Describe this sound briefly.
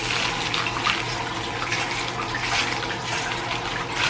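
Water running steadily from a tap, with paper wrapping crinkling as it is peeled off a bath bomb.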